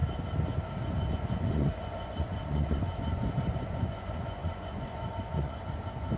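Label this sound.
diesel locomotive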